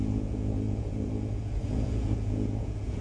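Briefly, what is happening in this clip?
De Havilland Canada Dash 8-300's Pratt & Whitney PW123 turboprops and propellers running, heard inside the cabin: a steady low drone with a hum of several tones.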